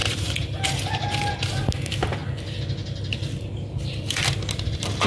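Packaging machine humming steadily, with scattered clicks and crinkles of foil coffee sachets being handled. A brief faint pitched call sounds about half a second in, and a sharper click comes a second later.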